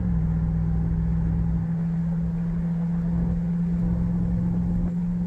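Ram TRX's supercharged 6.2-litre Hellcat V8 droning steadily inside the cab at highway cruise, over road and wind noise. The engine note drops a step in pitch just after the start, then holds one steady note.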